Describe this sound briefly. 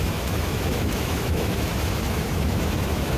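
An arriving thunderstorm: a steady rush of wind and rain with low rumbling underneath, swelling and easing a little now and then.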